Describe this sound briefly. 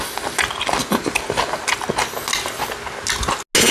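Eating sounds: metal chopsticks and a spoon clicking and scraping against ceramic bowls and an earthenware stew pot, with chewing. The clicks come in scattered irregular runs, with a few louder clacks.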